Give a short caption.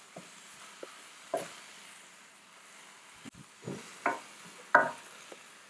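Soaked basmati rice and diced vegetables being stirred and toasted in a stainless-steel sauté pan with a wooden spatula: a soft, steady sizzle under irregular scrapes and knocks of the spatula on the pan.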